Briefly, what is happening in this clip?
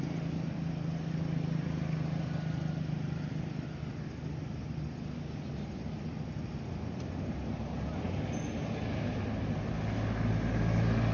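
Road traffic.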